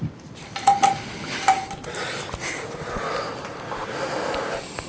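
Three short metallic clinks about a second in, each with a brief ring, then rustling and heavy breathing from the men as they grapple.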